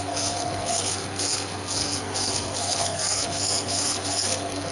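Small hobby servo motor whirring in short bursts, about two a second, each with a faint whine that rises and falls, then stopping near the end: the servo is now responding to commands.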